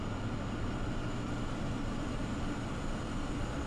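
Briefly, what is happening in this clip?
Steady machinery noise in a sewage pump control room, where variable frequency drives run the influent pumps and pumped sewage flows through pipes with check valves. Several steady high tones sit over a low rumble.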